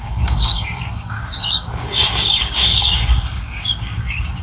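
Birds chirping faintly, with a quicker run of chirps in the middle, over a low steady rumble.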